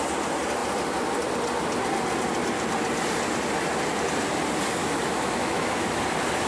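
Tractor-powered paddy thresher running, a steady mechanical rattle and hum as rice paddy is fed through it.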